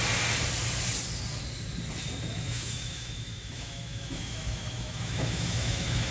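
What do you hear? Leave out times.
Industrial fiber laser cutter cutting aluminum sheet: a steady machine hum under several loud bursts of hissing assist gas.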